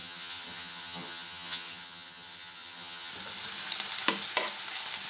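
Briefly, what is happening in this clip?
Chopped onions sizzling in hot oil in an aluminium pressure cooker, a steady hiss.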